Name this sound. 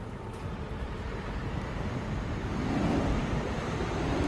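truck engine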